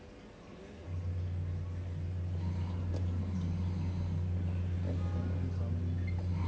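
A small electric ear-cleaning device starts up about a second in and runs with a steady low buzz. A hissing noise swells over it near the end.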